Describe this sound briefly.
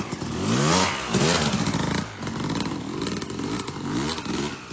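Yamaha YZ250X two-stroke dirt bike ridden over logs, its engine revving up and dropping back again and again, with occasional knocks and clatter from the bike.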